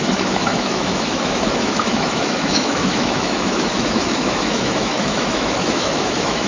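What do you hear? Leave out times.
Steady running, trickling water from the fountains and spring-fed pools of a water garden.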